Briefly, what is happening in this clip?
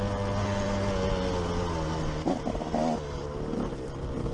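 2006 KTM 105 SX two-stroke dirt bike engine running under the rider, holding a steady pitch.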